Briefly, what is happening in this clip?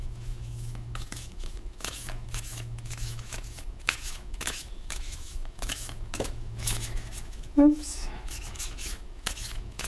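A deck of large, matte-finish oracle cards being shuffled by hand.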